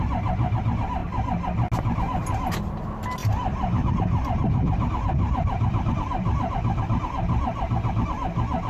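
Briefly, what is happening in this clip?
Diesel pickup engine cranking on the starter motor with a steady, rhythmic churn for a long stretch, never catching. It won't fire because of a fuel supply problem, even with good battery power.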